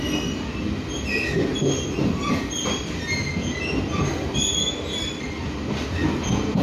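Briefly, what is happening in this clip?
A Chu-Kuang express passenger coach running on the rails, heard from inside by the window: a steady rumble of wheels on track.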